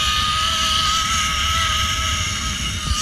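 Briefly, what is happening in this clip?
Zipline trolley pulleys whirring along a steel cable: a whine that climbs in pitch as the rider picks up speed, holds.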